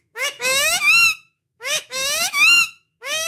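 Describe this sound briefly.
Indian ringneck parakeet calling.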